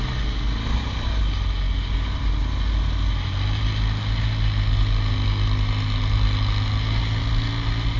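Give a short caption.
ATV engine running at low speed while riding a dirt trail, a steady low drone that shifts in pitch a couple of times as the throttle changes.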